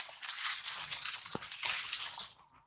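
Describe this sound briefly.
Dry leaf litter crackling and rustling as macaques move and paw over it, with a few short high squeaks.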